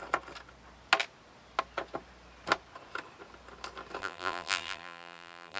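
Small metal clicks and clinks at an irregular pace from a hand nut driver working hex standoffs and screws off a circuit board, with two sharper clicks about one and two and a half seconds in.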